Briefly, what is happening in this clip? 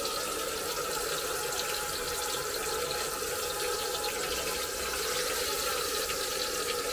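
Batter-coated garlic fritters deep-frying in a large wok of hot oil.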